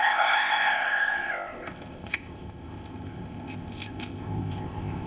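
A rooster crowing once, a single call of about two seconds near the start that falls in pitch at the end. A low rumble builds in the background through the second half.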